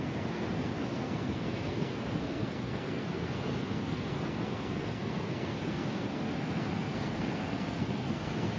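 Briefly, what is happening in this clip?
Waterfall pouring over a rock ledge close by: a loud, steady rush of white water.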